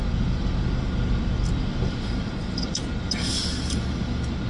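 Steady low rumble inside a car cabin, with a few faint clicks of a man sipping and swallowing soda from a plastic bottle, and a short breathy exhale about three and a half seconds in.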